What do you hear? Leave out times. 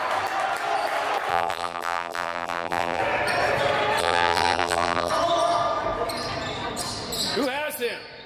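A basketball game on a hardwood court: the ball bouncing and knocking on the floor again and again, under steady shouting and chatter from players and spectators.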